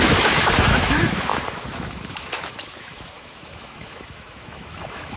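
A person jumping into a river pool: a loud splash of water that churns for about two seconds. It then dies away to quiet sloshing as he floats in the water.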